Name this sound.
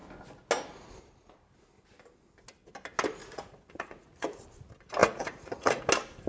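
hand tools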